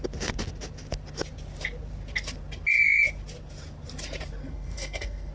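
A single short, high whistle-like beep about two and a half seconds in, the workout timer's signal that the chair-squat interval has begun. Faint scattered taps and rustles of movement around it.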